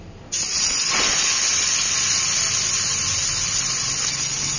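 Masala-marinated pomfret sizzling in hot oil in a frying pan: a loud, steady hiss that starts suddenly about half a second in as the fish goes into the pan.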